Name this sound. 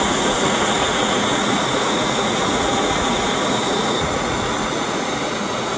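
butane torch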